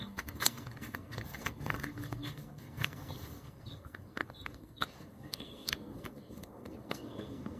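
Light, scattered clicks and taps of hard plastic toy-car parts being handled and fitted together, and a small screwdriver turning a screw into the plastic car body.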